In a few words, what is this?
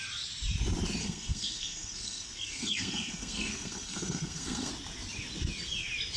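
birds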